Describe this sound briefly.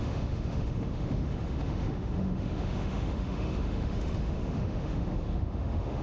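Steady low rumble of wind buffeting a microphone mounted outside the cab, over a 1999 Ford F-250 pickup driving along a dirt road.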